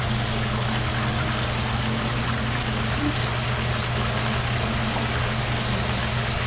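Chicken gizzards deep-frying in a large wok of oil: a steady bubbling sizzle, with a steady low hum underneath.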